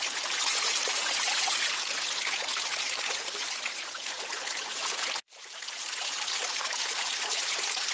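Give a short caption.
Running water trickling and splashing steadily.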